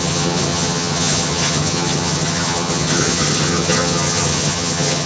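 A thick steak sizzling and crackling loudly as it sears in a very hot frying pan, a steady hiss full of small pops, over a steady low hum.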